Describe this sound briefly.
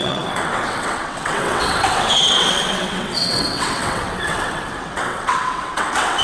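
Table tennis balls clicking off rubber paddles and bouncing on the table in rallies, a quick irregular run of sharp high pings.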